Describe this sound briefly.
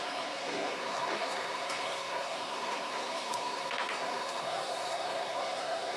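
Steady machine hum with a constant tone from the powered-up laser cutting machine and its running equipment.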